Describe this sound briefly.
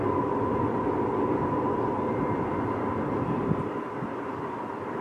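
Double-stack container cars of a freight train rolling past: a steady rumble of wheels on rail, with a thin steady whine running through it and a few sharp knocks.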